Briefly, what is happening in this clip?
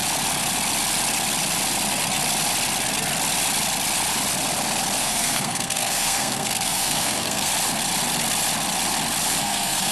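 Modified pulling tractor's several supercharged engines running hard at high revs, a loud, dense engine noise whose pitch wavers up and down.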